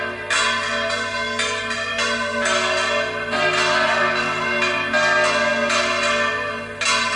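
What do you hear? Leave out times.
Church bells rung in volteo, the Valencian style in which the bells are swung right over in full circles: several bells strike again and again in a dense, unbroken, overlapping peal.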